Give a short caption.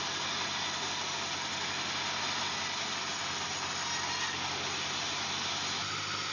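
Log band sawmill running, a steady machine hum from its drive with a constant whirr of the blade.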